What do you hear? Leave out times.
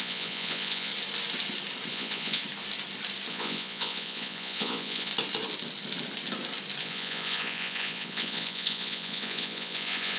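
Breaded sticks and egg sizzling steadily as they fry in oil in a frying pan, with the occasional light scrape and tap of a spatula in the pan.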